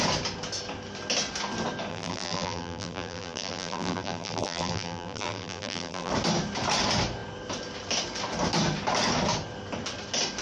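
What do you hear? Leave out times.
Fifty-year-old platen letterpress running.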